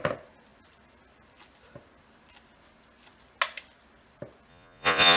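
Kitchen utensils handled on a cutting board: a metal spoon and a plastic mixing bowl give a few scattered knocks and clinks, then a loud clatter with a ringing metallic clink about four and a half seconds in as the spoon is put down on the wooden counter.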